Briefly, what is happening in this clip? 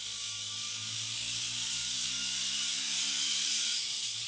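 KTM 125 Duke's single-cylinder four-stroke engine running hard through its exhaust.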